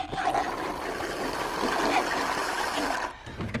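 Rapid, continuous slurping of iced coffee drinks through straws, lasting about three seconds and stopping suddenly.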